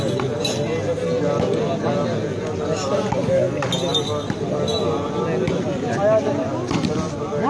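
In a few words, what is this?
volleyball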